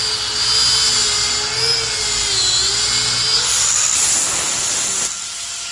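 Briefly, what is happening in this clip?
Handheld power sander with a sanding disc working a red pine slab: a steady high motor whine whose pitch dips and rises as the disc is pressed and moved over the wood.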